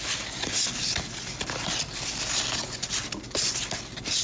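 1986 Topps baseball cards being flipped and shuffled by hand: a quick, uneven run of soft cardboard clicks and rustles as card slides over card.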